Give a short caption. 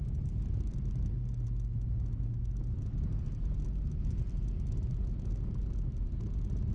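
Honda ADV160 scooter's single-cylinder engine running steadily on the move, under a constant rumble of wind and road noise.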